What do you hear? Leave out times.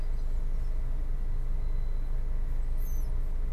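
Steady low hum and static of a police radio scanner feed between transmissions.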